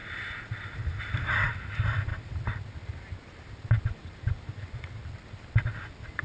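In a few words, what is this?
mountain bike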